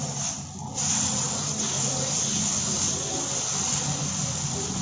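Moong dal (pesarattu) batter sizzling on a hot tawa as it is poured and spread with a ladle: a steady hiss that dips briefly about half a second in, then comes back and holds.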